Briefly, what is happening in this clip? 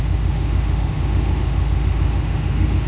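Oldsmobile 403 V8 idling steadily, warmed up and pulling about 15 inches of vacuum, which is the sign of a healthy idle.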